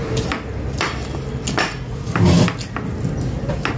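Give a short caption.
Tableware clinking and scraping during a meal: a spoon and fingers knocking against plates in short, irregular clicks, with the small mouth noises of eating.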